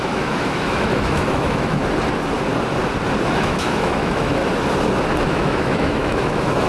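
Hurricane-force wind blowing in a loud, steady rush, driving sheets of rain, and buffeting the microphone. A few faint clicks sound through it.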